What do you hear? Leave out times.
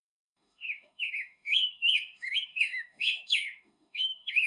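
Black-headed grosbeak singing.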